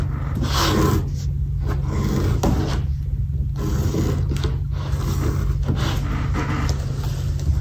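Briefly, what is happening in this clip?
Pencil scratching on paper in short, uneven strokes while shapes are drawn, over a steady low room hum.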